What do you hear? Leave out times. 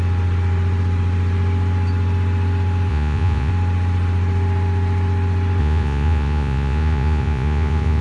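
Tractor engine running steadily under load while pulling a disc plough: a constant deep drone with a fainter steady higher tone over it, unchanging throughout.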